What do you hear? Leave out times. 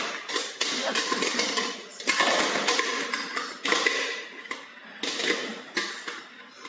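Metal spoon stirring, scraping and clattering against the inside of a metal pot in rapid, uneven strokes.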